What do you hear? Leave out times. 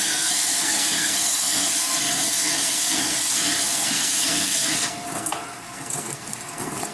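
Liquid nitrogen hissing as a NitroCream G6 ice cream machine's dispenser feeds it into the mixing bowl to freeze the ice cream mix.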